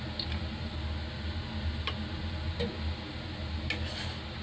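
A handful of faint, sharp clicks and light taps at irregular intervals over a low steady hum, one click about three and a half seconds in followed by a brief hiss.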